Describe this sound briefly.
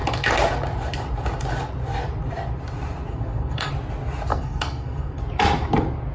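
Cardboard blind box being handled and opened by hand: a dense run of clicks, taps and scrapes of card as the flaps are pulled open.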